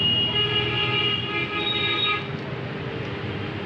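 A vehicle horn sounds for about two and a half seconds as one steady pitched tone, then stops, leaving a lower background of street noise.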